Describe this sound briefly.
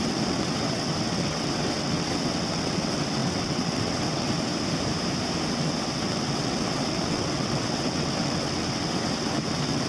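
Burney Falls waterfall, its many streams pouring down the cliff into the plunge pool, making a steady, unbroken rush of falling water with a strong high hiss.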